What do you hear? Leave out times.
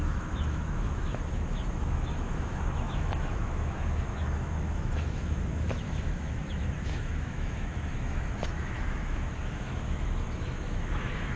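Outdoor ambience: faint bird chirps and a few sharp clicks over a steady hiss.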